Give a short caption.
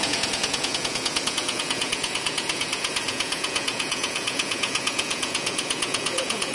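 High-speed label die-cutting machine running with a fast, even clatter of repeated strokes as printed label sheets are fed through.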